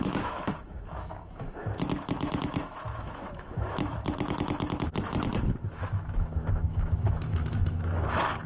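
Paintball marker firing three quick strings of shots at about ten a second. The last string is the longest and stops about five seconds in.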